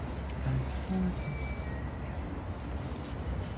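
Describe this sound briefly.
Outdoor ambience.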